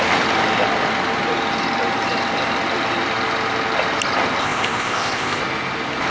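Steady hum and hiss from the stationary Beh 2/4 n°72 electric rack railcar. A faint whine sits over it for the first few seconds, and a single sharp click sounds about four seconds in.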